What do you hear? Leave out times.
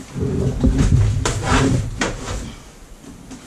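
Avid Carp Quick Up Session Organiser, a pop-up fabric tackle cabinet with a metal frame and hard trays, being handled and set up: irregular clicks and knocks from the frame and trays.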